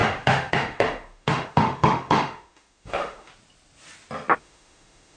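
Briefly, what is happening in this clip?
A screwdriver tapping around the edge of a set plaster mould.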